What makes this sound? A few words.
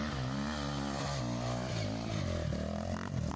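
motorcycle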